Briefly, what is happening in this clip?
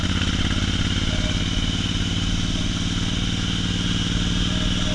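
Motorcycle engine running under way as the bike climbs a winding road, heard from the rider's position.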